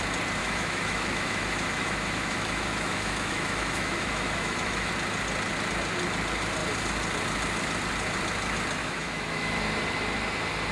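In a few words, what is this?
fire engine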